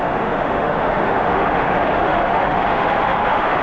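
Stadium crowd noise heard through an old TV broadcast: a steady wash of many voices that swells a little in the middle, the crowd reacting with relief as the injured quarterback gets back to his feet after a sack.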